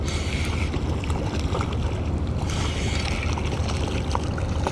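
Spinning reel being cranked while a small hooked sea bass splashes at the surface, with spells of splashing over a steady low rumble.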